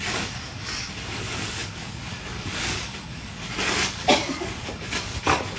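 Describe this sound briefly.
A dog chewing and tugging at a fabric toy on its cushion bed.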